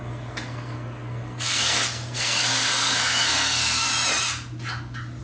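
Power drill driving self-drilling tek screws into the sheet-metal fixture: a short run of about half a second, then a longer run of about two seconds with the motor whine through it.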